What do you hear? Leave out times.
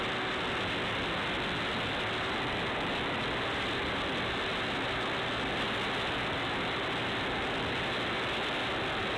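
Steady, loud rushing noise of an RC de Havilland Tiger Moth model biplane in flight, heard from a camera mounted on the plane: its motor and propeller running with air rushing past, and a faint steady hum underneath.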